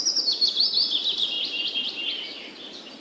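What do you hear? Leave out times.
Songbirds singing.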